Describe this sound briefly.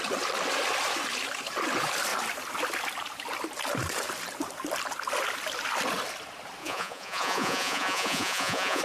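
Repeated irregular splashing in a shallow rocky stream as a person wades and lunges with hands and body in the water, grabbing for fish, over the steady trickle of running water.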